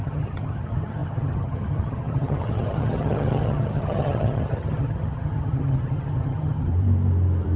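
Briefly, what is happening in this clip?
Road traffic on a city street: a steady low engine rumble.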